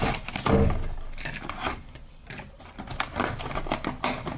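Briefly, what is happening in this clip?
Thick, stiff clear plastic blister packaging being flexed and pried apart by hand, giving irregular sharp cracks and crackles.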